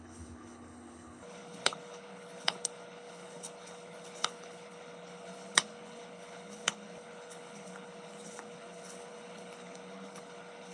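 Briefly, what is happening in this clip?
Kitchen knife slicing a peeled potato into thin rounds on a wooden cutting board: a sharp tap each time the blade meets the board, about six spaced irregularly, over a low steady hum.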